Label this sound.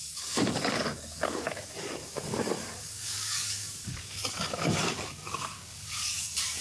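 grain shovelling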